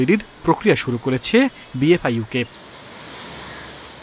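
Someone speaking Bengali for the first two and a half seconds or so, then a faint, steady hiss of noise for the rest.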